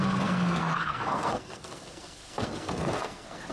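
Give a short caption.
Rally car skidding on tarmac.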